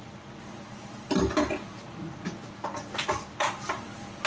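Kitchen utensils and containers clattering as they are handled. Two loud knocks come close together about a second in, followed by a string of lighter clinks and clacks.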